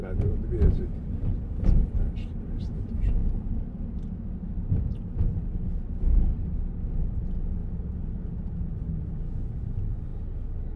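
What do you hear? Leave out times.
A car driving slowly through city streets, heard from inside the cabin: a steady low engine and road rumble, with occasional thumps.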